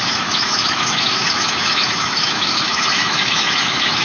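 Noodles cooking in a bubbling miso-butter sauce in a frying pan, giving a steady sizzle.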